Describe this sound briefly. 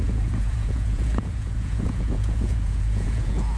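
Wind buffeting the camera's microphone aboard a pontoon boat.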